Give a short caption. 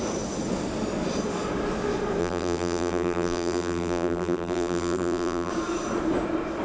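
Moscow metro train running through a tunnel, heard inside the carriage: loud, steady rumble of wheels and running gear with a whine that slides slowly down in pitch.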